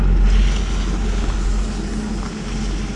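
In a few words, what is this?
wind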